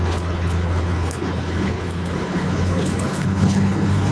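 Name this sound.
car engine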